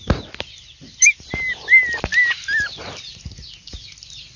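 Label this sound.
puppy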